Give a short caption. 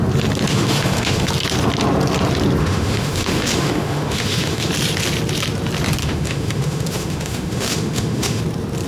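Clear plastic wrap and flower stems crinkling and rustling under the hands as jute twine is wound and tied around a bundle of stems.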